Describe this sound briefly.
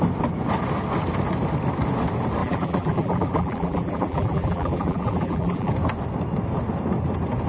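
Inside the cabin of an Airbus A320neo airliner rolling down the runway on its takeoff run: loud, steady engine and runway rumble with frequent rattles and knocks.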